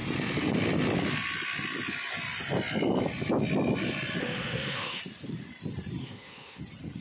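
Wind buffeting the microphone in irregular gusts, over a steady hiss that fades about two-thirds of the way through.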